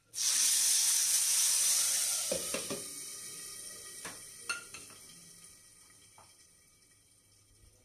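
Hot mustard-oil tadka with whole spices and red chilli powder poured onto cooked mustard greens. A loud sizzle starts suddenly about half a second in and fades away over several seconds, with a few light metal clinks along the way.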